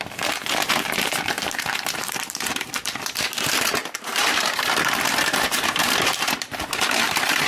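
Crinkling and crackling of an MRE flameless ration heater's plastic sleeve and the foil retort pouch inside it as they are squeezed and handled to get the heated spaghetti pouch out, many rapid crackles with a brief lull about four seconds in.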